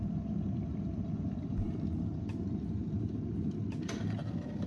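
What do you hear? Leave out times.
Champion electric kettle coming to the boil: a steady low rumble of water heating.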